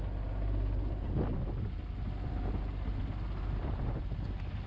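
Boat engine running steadily with a low hum.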